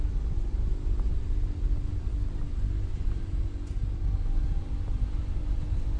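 A vehicle's engine running steadily under a low rumble while driving along a rough dirt track.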